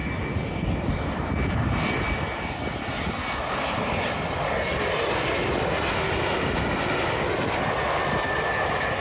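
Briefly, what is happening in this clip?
Jet airliner passing close by.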